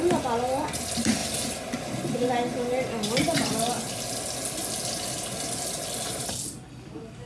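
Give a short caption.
Kitchen tap running steadily, with sharp clicks and knocks from a plastic baby bottle being handled.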